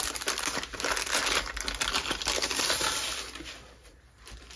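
Thin plastic packaging pouch crinkling and crackling as it is handled and opened by hand, with sharp crackles throughout; it goes quiet near the end.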